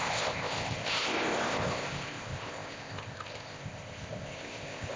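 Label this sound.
cast net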